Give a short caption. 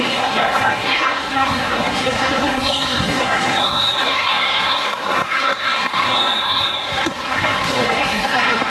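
Indoor volleyball rally: players' sneakers squeak on the court floor and the ball is struck a few times, over continuous calls and chatter from players and spectators.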